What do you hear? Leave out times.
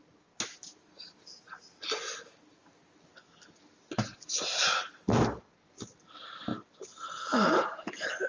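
A man's short breathy mouth and throat noises, scattered sniff- and puff-like sounds.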